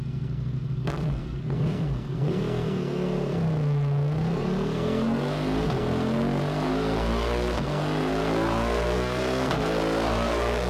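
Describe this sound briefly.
KTM Super Duke 1290 R's 1301 cc V-twin with a full titanium Akrapovič exhaust on a rolling-road dynamometer, doing a full-throttle power run.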